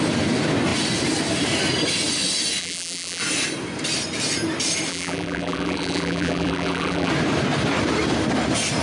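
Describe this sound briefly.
Loaded coal hopper cars rolling past on the rails: a steady rumble and clatter of steel wheels over the track, with a thin high wheel squeal coming and going.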